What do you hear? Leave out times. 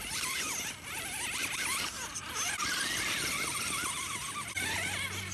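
Axial Wraith radio-controlled rock racer's electric motor and gears whining, the pitch rising and falling with the throttle as it crawls over rock.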